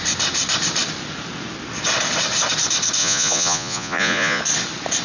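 Felt-tip marker scribbling on paper in quick, short strokes, shading in, in two spells with a pause of about a second between them.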